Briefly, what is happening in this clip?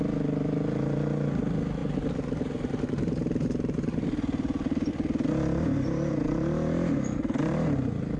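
Honda dirt bike engine running under way over rough ground, its pitch rising and falling as the throttle is worked, picked up by the rider's helmet camera.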